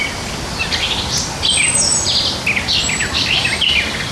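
Wild songbirds singing: a stream of short high chirps and quick falling notes, busiest from about one and a half seconds in, with a thin high whistle now and then, over a faint steady hiss of outdoor background.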